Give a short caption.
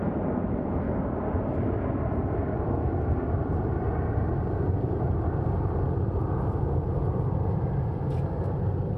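Airbus A330-300's twin jet engines at takeoff thrust as the airliner climbs away: a steady rush of loud engine noise.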